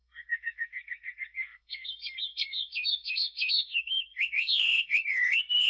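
A small songbird singing: first a quick run of short chirps, then a louder series of higher whistled notes that swoop up and down, ending about five and a half seconds in.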